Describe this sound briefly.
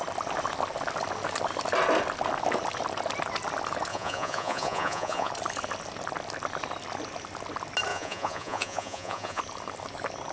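Mustard gravy with hilsa pieces simmering in a covered pan.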